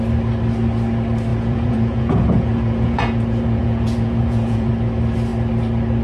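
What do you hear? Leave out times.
A steady electrical hum.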